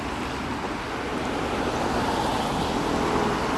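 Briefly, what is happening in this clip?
Continuous road traffic noise: a steady drone of cars running by, with no single vehicle standing out.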